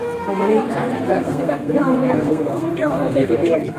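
Indistinct background chatter: several people's voices talking over one another, with no clear words.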